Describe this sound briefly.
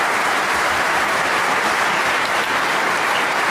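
Large audience in an arena applauding steadily, for a snooker match just won.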